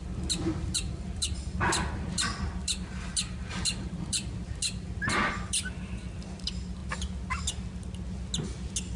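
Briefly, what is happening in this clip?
Newly hatched budgerigar chick peeping.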